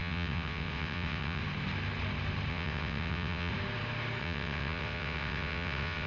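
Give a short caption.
A loud, dense, steady low rumbling drone, engine-like.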